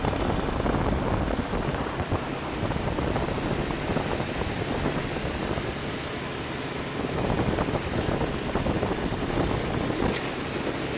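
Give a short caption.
ATV engine running steadily while riding, with wind rushing over the microphone.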